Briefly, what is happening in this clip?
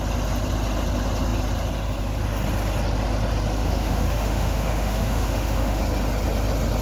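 Punni combine harvester's diesel engine running steadily under load while the machine cuts standing wheat.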